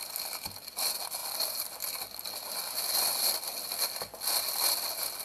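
Plastic mailer bag and cellophane-wrapped diamond painting kits crinkling and rustling as the kits are pulled out, with the kits' loose drills rattling.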